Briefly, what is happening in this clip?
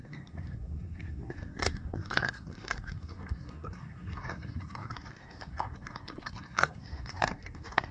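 A blue Staffordshire bull terrier chewing a chicken drumstick, with irregular crunches and clicks of its teeth on the bone.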